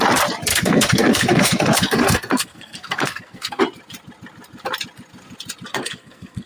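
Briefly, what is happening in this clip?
A freshly caught dorado (mahi-mahi) thrashing in a boat's wooden fish hold, its body and tail rapidly knocking and slapping against the planks.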